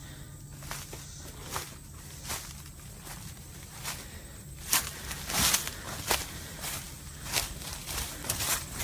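Footsteps crunching through dry leaf litter and brush at a walking pace, getting louder about halfway through.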